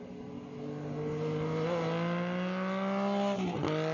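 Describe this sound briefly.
A motorcycle engine accelerating hard, climbing in pitch.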